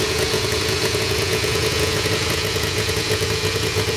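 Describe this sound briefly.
Porsche 962C's twin-turbocharged flat-six engine idling steadily.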